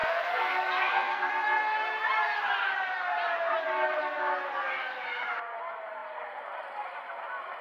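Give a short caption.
A siren wailing.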